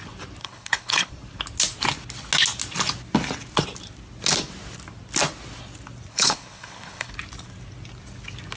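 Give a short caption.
Fingers squishing and poking thick slime, making irregular sharp pops and crackles.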